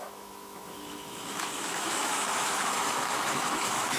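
TT-scale model train running along the layout's track, its rolling and motor noise growing steadily louder as it approaches, over a faint steady hum.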